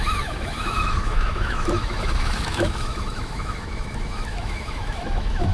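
Small choppy waves lapping against a kayak's hull, with wind rumbling on the microphone: a steady rush of water and air.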